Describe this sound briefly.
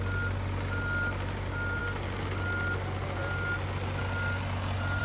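Diesel engines of mini excavators and a truck running with a steady low rumble as a steel shipping container is pushed off a flatbed trailer.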